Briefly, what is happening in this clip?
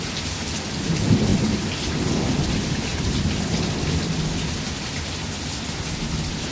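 Steady heavy rain with small hail falling, scattered stones ticking on hard surfaces.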